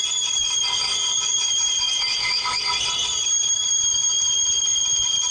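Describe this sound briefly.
Lathe cutting tool squealing as it faces a spinning metal disc.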